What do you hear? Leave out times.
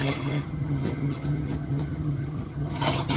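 Craft knife cutting and scraping at the plastic shrink-wrap on a cardboard model kit box.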